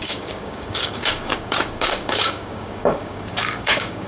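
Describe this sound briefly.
Small stainless-steel parts of a GeekVape Tsunami 24 RDA being handled and set down.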